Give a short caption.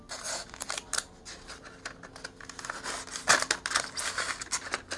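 Styrofoam packaging and a cardboard box rubbing, scraping and clicking as a model locomotive is worked out of its foam insert by hand.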